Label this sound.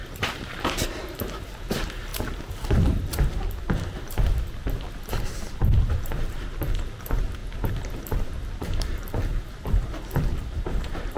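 footsteps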